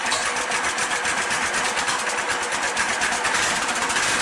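Predator 212cc single-cylinder engine on a go-kart pull-started, catching at once and running steadily. It runs smoothly, the governor arm's return spring now back in place.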